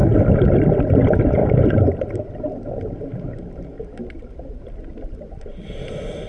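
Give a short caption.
Underwater breathing of the diver holding the camera.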